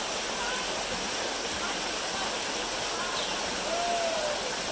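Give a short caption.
Shallow rocky mountain creek running over stones.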